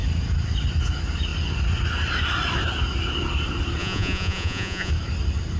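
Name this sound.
monkey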